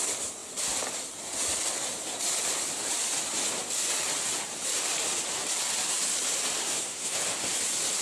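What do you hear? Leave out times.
Footsteps crunching irregularly on a gritty floor, with some rustling.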